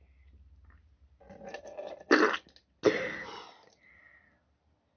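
Mouthwash swished in the mouth and then spat into a sink: a short wet swishing, then two loud spits about three quarters of a second apart.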